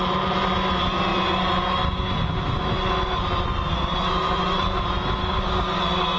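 DJI Phantom quadcopter's electric motors and propellers whining steadily, heard close up from the GoPro mounted on it. The pitch wavers slightly as the motors adjust, over a low rumbling noise.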